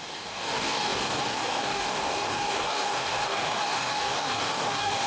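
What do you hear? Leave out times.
British Class 66 diesel locomotive and its train of car-transporter wagons passing close by at speed, a loud steady rush and rumble with a steady whine running through it. The locomotive has an EMD two-stroke V12 engine.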